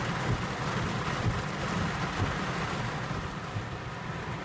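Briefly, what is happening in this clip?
Heavy rain on a moving car and tyre noise on the wet road, heard from inside the cabin.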